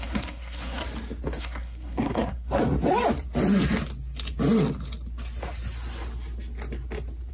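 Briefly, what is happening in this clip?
Zipper on a nylon painter's tool backpack being pulled shut in several strokes, with the fabric scraping and rubbing as the bag is closed.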